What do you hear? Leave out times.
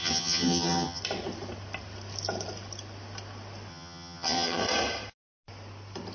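Chicken pieces tipped from a bowl into a pan of butter chicken curry sauce and stirred in with a metal spoon: wet squelching, with the spoon scraping and clinking against the pan.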